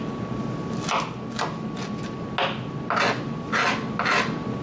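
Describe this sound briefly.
Kitchen knife chopping cilantro on a plastic cutting board.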